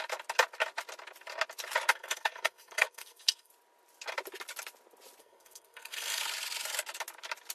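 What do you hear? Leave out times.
Plastic headlight housing being worked back into a truck's front end by gloved hands.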